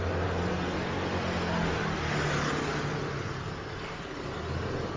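A motor vehicle passing close by on a city street: a low engine hum with tyre and road noise that swells to a peak about halfway through and then fades, its engine pitch dropping slightly as it goes by.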